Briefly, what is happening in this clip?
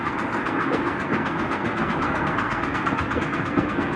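Ride-on miniature steam train running along its track, heard from a passenger car: a steady rolling noise of the small wheels on the rails, with the locomotive working ahead.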